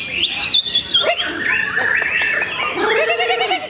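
White-rumped shama (murai batu) singing a varied, continuous run of quick whistles, chirps and sweeping notes, with a fast trill a little past three seconds. Near the end there is a drawn-out, wavering lower sound.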